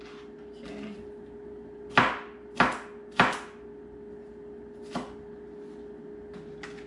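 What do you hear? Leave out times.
Kitchen knife chopping on a cutting board: sharp knocks in small groups of two or three.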